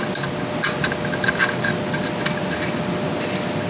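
A string of sharp little metallic clicks and ticks, densest in the first two seconds and then thinning out. They come from the rail's small steel mounting screws and the tool being worked by hand as the screws are threaded into the handguard's inserts.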